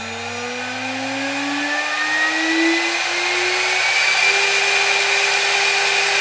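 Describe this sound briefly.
A 1.5 kW air-cooled GDZ-80 spindle driven by a frequency inverter.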